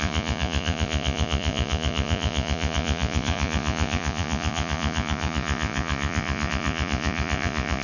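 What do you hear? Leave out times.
Engine driving the water pump that drains the pond, running steadily with a rapid, even beat.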